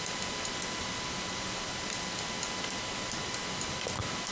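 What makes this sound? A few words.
computer mouse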